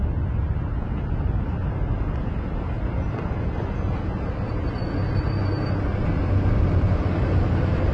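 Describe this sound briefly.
A procession of heavy tow trucks driving past, with engine rumble and tyre and road noise growing steadily louder.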